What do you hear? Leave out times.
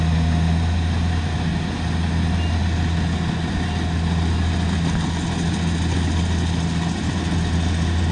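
Compact tracked rice combine harvester running steadily while it cuts and threshes rice, a loud low engine hum with the machinery's whir over it.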